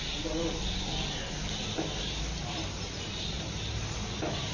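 Spatula stirring a thick onion-tomato masala in coconut milk in a nonstick kadai: soft scraping and faint sizzling, with two light knocks of the spatula against the pan, about two seconds in and again near the end.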